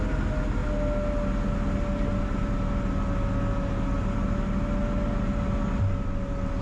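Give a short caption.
Mobile crane's diesel engine running steadily, with a whine that slowly drops in pitch.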